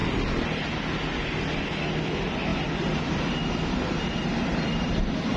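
Road traffic going past: a steady rumble of engine and tyre noise from motorbikes and trucks on the road, with a faint repeated high tone in the second half.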